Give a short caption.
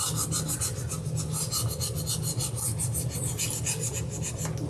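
A flat applicator tool rubbing a rub-on transfer down onto a painted wooden cutout: rapid, repeated scratchy strokes through the clear transfer sheet, burnishing the design onto the surface, over a steady low hum.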